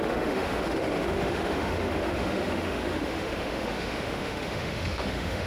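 Rumble of a diesel-hauled passenger train running along the track, slowly fading as it moves away.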